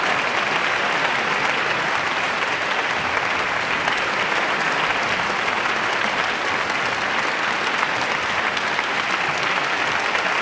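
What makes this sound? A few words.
applause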